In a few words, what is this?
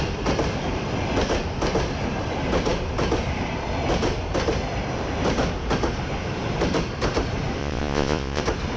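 passenger train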